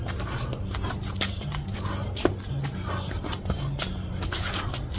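Shoes shuffling and scuffing on concrete patio pavers and light taps of boxing gloves as two people spar, with one sharper knock about halfway through, over a low steady hum.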